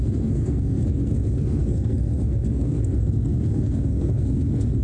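Steady low rumble of jet engines and rushing air inside the cabin of an Airbus A330-200 climbing after takeoff.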